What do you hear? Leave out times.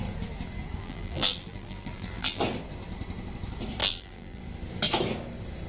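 A metal ladle striking a large iron wok, about six sharp clanks at irregular intervals, over a steady low rumble.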